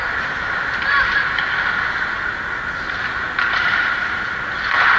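Ice hockey game in play: skates scraping on the ice and short distant calls from players across the rink, with a louder rush of sound near the end.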